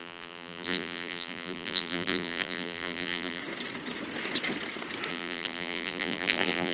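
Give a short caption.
Tramper off-road mobility scooter driving over a rough stony track, its tyres crunching and clattering on loose rocks along with the running of its motor.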